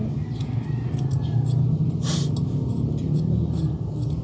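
Small clicks and plastic rustling from items handled at close range, with one short sharp rustle about two seconds in, over a steady low hum.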